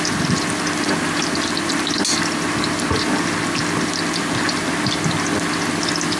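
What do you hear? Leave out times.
Chopped garlic and shallots frying gently in oil in a wok, with faint scattered sizzling crackles over a low steady hum.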